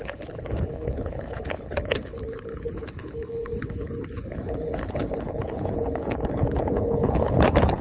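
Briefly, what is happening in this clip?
Electric scooter riding along a street: a steady motor whine that drops out now and then, over low wind buffeting on the microphone and tyre rumble on the road. Scattered sharp clicks and rattles.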